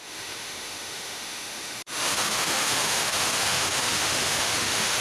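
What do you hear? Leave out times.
Steady rush of water falling at a small waterfall.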